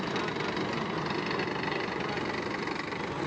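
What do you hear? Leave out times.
Heavy military vehicles' engines running steadily as a column of tracked armoured vehicles and a wheeled missile-launcher truck drives slowly past, a continuous loud drone.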